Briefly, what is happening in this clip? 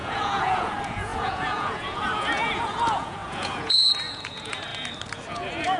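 Many voices of players and coaches talking and calling out over each other across an outdoor football field.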